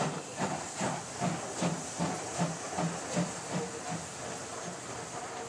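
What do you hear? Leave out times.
Two coupled steam locomotives working a train away.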